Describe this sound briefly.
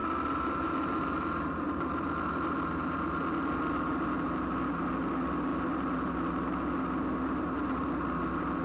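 Suzuki Katana motorcycle's inline-four engine running at a steady cruising speed.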